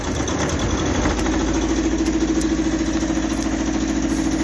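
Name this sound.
boat engine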